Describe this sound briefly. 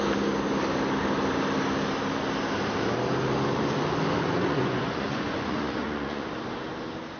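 Mercedes-Benz C63 AMG's 6.2-litre V8 accelerating hard away.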